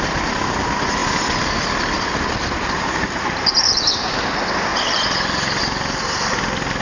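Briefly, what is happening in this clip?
Go-kart engine running at speed, heard close from the kart itself, its note rising and falling with the throttle.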